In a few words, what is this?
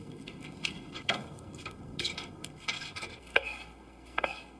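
grill sizzle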